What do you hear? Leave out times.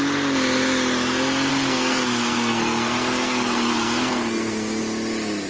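Limited Superstock pulling tractor's engine running flat out at high revs under full load as it drags the weight-transfer sled, the pitch wavering slightly over a loud hiss.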